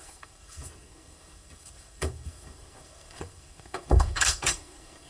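A wooden closet door with a small metal latch is shut with a sharp thump and latching clicks about four seconds in, after a lighter knock a little over two seconds in. Otherwise quiet.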